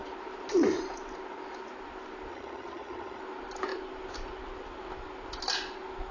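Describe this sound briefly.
Screwdriver working the front screws of an inkjet printer's plastic housing: a few light clicks and scrapes.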